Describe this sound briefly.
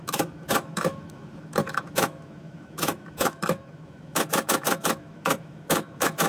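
1973 Olympia SM9 manual portable typewriter being typed on.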